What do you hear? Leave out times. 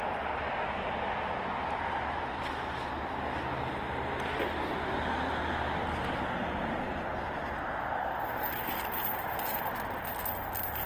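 Steady street traffic noise from cars passing on the road.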